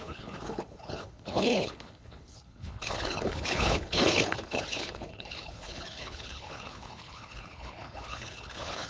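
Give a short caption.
Electric drive of a 1/10-scale RC rock crawler (Castle Creations Copperhead motor system) whining through its gears as it crawls over loose rocks, with tyres scraping and stones grinding.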